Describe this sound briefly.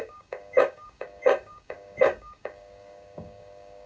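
Cordless phone handset on a GSM line: a click as the line opens.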